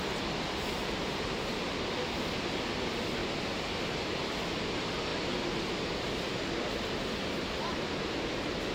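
A steady rushing noise that holds evenly from deep to high pitches without any change.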